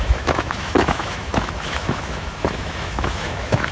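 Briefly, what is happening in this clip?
Footsteps on a loose rocky dirt trail.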